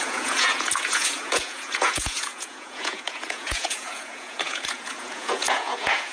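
Clear orange slime being pressed and squished by hand, giving irregular wet clicks and crackling pops over a soft hiss.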